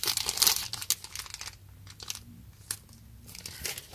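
Thin clear plastic packaging bags (low-density polyethylene) crinkling as they are handled. The crinkling is busiest for about the first second and a half, eases off, then starts again near the end.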